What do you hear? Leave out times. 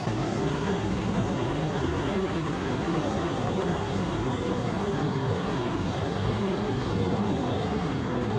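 Rear-mounted Pratt & Whitney JT8D turbofans of a McDonnell Douglas MD-80-series jet running loud and close, a steady roar under a high whine.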